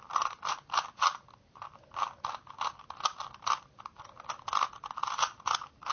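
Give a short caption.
3x3 Rubik's cube being turned by hand to solve it: plastic layers clicking and scraping.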